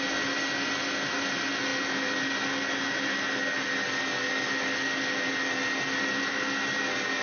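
Electric meat grinder running steadily while it minces tomatoes, a constant motor hum with a steady whine.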